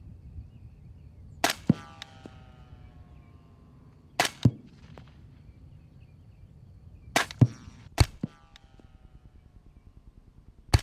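Suppressed AAC MPW rifle with a SureFire SOCOM300-SPS suppressor, firing subsonic ammunition: five sharp shots a few seconds apart, most heard as a quick double crack about a quarter second apart.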